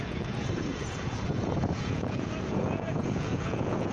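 Heavy tractor engines running in a steady loud drone, with people's voices over them.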